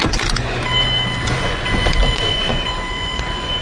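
Car key jangling and clicking into the ignition of a 2010 Mazda 5 and being turned to on, in the first half second. About a second in, a brief low hum and a steady high-pitched whine start as the car's electrics come on.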